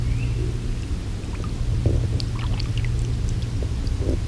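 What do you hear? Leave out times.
Water dripping and trickling around a kayak gliding on calm water, with scattered small drips and ticks over a steady low hum.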